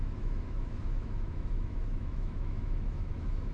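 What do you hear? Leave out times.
Idling diesel coach engine heard from inside the driver's cab, a steady low rumble.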